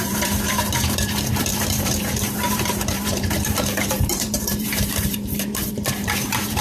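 Wire whisk beating a runny mayonnaise dressing in a stainless steel mixing bowl: quick, continuous clicking and scraping of the wires against the metal, with two brief pauses about three-quarters of the way through.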